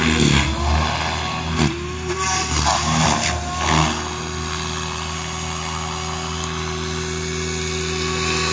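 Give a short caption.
SAB Goblin 500 electric RC helicopter flying.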